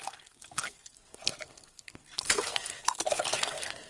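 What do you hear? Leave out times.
Water sloshing, splashing and dripping in an ice-fishing hole in irregular bursts as a lake trout is brought up through it and handled in the water.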